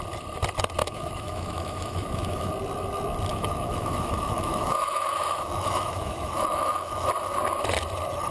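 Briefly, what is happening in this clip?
Mountain bike rolling fast downhill on a dirt track: wind buffets the on-bike camera's microphone and the tyres rumble over the loose surface. A few sharp knocks come from the bike jolting on bumps.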